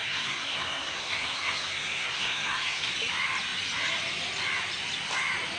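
Dense, steady chorus of many birds chirping and calling at once after dusk, from what seems to be a nesting or roosting spot.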